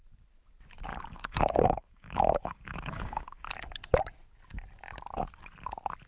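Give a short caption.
Water sloshing and gurgling around a camera held half-submerged at the waterline, in irregular bursts with sharp splashy clicks and bubbling.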